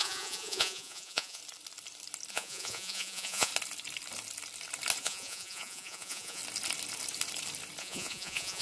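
Green chillies, chopped ginger, curry leaves, mustard seeds and urad dal sizzling in hot oil in a steel pan during the tempering stage, a steady hiss dotted with frequent sharp crackles.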